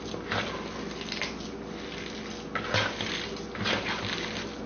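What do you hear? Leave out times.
A bare hand smashing and kneading canned Spam in a plastic bowl.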